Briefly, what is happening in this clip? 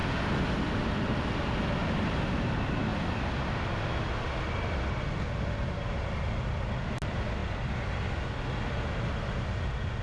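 Motorbike under way, a steady low rumble of engine, wind and road noise.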